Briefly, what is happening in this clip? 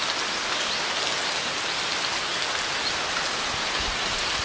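Steady rain falling, an even hiss of drops on surfaces, with faint short high bird chirps now and then through the first two-thirds.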